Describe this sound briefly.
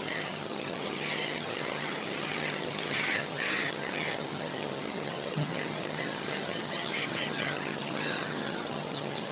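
Wild birds calling over a steady background of outdoor noise.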